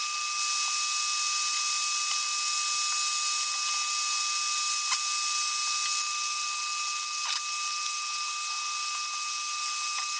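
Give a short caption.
Steady, thin whir of a solder fume extractor fan with a fixed whine, and a few faint light clicks from tools working in the amplifier chassis.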